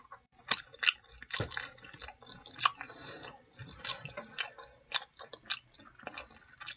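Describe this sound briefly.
Close-up chewing of chicken in mumbo sauce with fries: a steady run of short, sharp mouth clicks at an uneven pace, with brief pauses between bites.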